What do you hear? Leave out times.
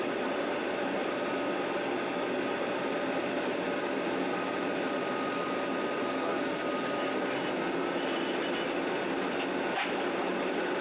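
Steady hiss and hum inside the cabin of a slowly moving vehicle.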